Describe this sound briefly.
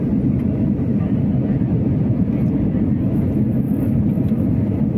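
Airbus A320 cabin noise heard from a window seat over the wing during landing.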